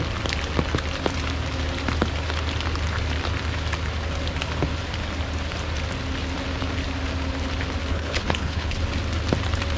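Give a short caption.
Rain falling on an umbrella: many sharp single drop taps over a steady hiss of rain, with a low steady hum underneath.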